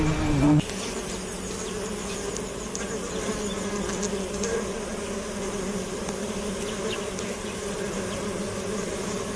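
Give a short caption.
Honeybees buzzing with a steady, low wing hum.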